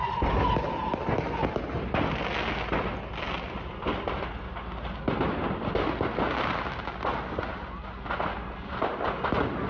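Fireworks from a burning stockpile going off: an irregular string of sharp cracks and pops, at times several a second.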